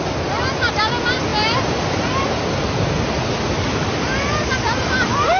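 White water rushing over the rocks of a river rapid, a steady loud wash of noise heard from a raft riding through it.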